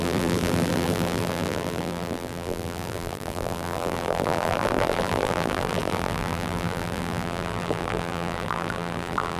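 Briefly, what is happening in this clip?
Sea waves washing in.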